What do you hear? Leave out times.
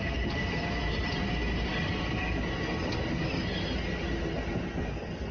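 Metro-North M7A electric multiple-unit train pulling out.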